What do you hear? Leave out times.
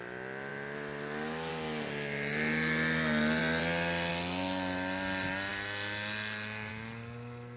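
Radio-controlled model airplane's engine and propeller at full power on its takeoff run and climb-out.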